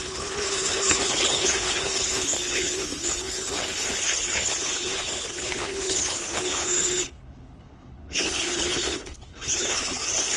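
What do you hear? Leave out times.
Small electric motor and gear train of a 1:18 scale RC crawler whining as it drives, crunching over icy snow and dry leaves. The whine stops and starts several times.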